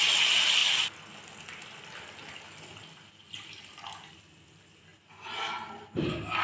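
Liquid poured into a hot pan of curry masala, a loud hiss that stops abruptly just over half a second in. After that the gravy simmers quietly, and near the end a spatula stirs and scrapes the pan in a few short strokes.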